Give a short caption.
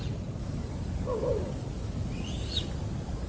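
Birds calling at dawn.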